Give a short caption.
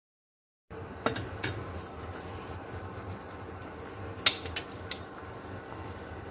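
Onion, potato and carrot masala simmering and bubbling in a steel saucepan on a gas burner, over a low steady hum.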